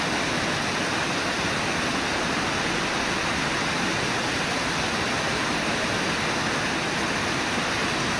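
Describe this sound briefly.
Steady rush of river water pouring over Brooks Falls, an even, unbroken roar.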